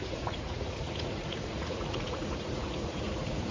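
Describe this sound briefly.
Spirulina culture water splashing and trickling as it runs through a spirulina harvesting machine and down its steel trough.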